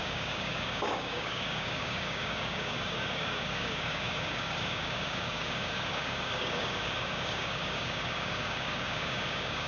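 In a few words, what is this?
truck engine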